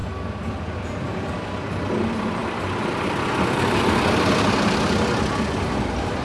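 Small Chiemsee-Bahn locomotive passing close by at a slow pace with its carriages, its engine running with a low steady hum. The noise rises to its loudest as the locomotive goes by about four seconds in.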